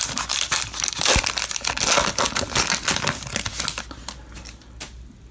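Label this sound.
plastic wrapper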